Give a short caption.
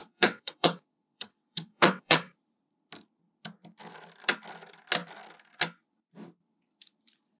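Small metal magnetic balls clicking as they snap onto one another, in quick clusters of sharp clicks.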